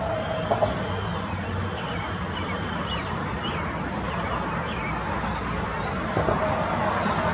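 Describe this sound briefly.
Short, high bird chirps and calls over a steady rumble of road traffic.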